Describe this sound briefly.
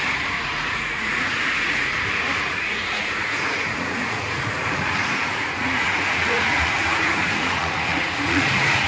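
H0-scale model train running along the layout track: a steady whir of the small electric motor and the wheels on the rails, rising and falling slightly in loudness.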